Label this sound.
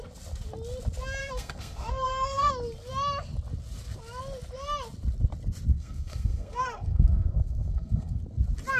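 child voice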